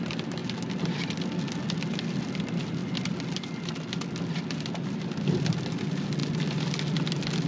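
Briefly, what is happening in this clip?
Rain pelting a moving car's windscreen and body, heard from inside the cabin.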